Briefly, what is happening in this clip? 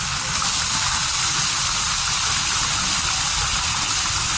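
Steady rushing and splashing of small fountain jets spouting into a pond.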